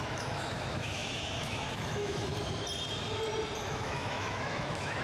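Basketball bouncing on a gym court during a game, under a steady din of voices in the hall.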